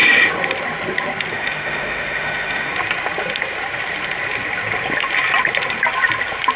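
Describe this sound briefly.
Scuba regulator exhaust bubbles from a diver breathing underwater.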